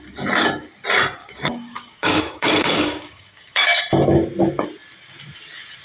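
Wooden spatula knocking and scraping against a metal kadhai as pounded ginger-garlic-chilli paste is added and stirred into onions frying in oil, with a string of sharp clatters. Hot oil sizzles underneath, growing louder near the end as the paste is stirred through.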